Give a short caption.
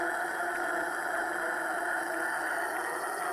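A man's harsh, rasping scream: one long, rough cry held without a break.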